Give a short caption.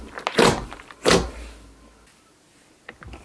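Hands kneading, pressing and poking fingertips into clear slime mixed with eyeshadow and glitter: a quick run of wet clicks and pops as air pockets in the slime burst, with denser crackly stretches.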